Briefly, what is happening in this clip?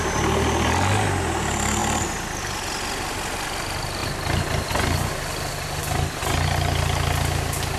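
Lifted Mitsubishi Strada G-Wagon SUV crawling slowly through jungle undergrowth, its engine running low and steady with brief dips in level. Scattered sharp cracks and knocks run through it.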